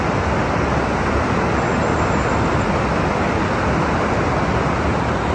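Steady outdoor rushing noise, even and unbroken, the kind that wind and moving water make.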